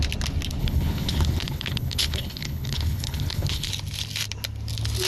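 Mooncake wrapper and its paperboard box being unwrapped by hand, crinkling and tearing with many small sharp crackles, over the low steady rumble of a car interior.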